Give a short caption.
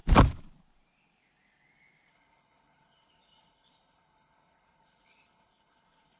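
Steady high insect trill in the background, with faint, short bird chirps now and then. Three loud, sudden thumps stand out.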